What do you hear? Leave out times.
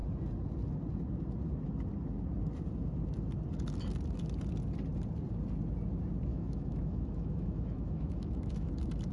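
Steady low rumble of an Airbus A321neo's cabin in flight, the engine and airflow noise heard inside an airliner.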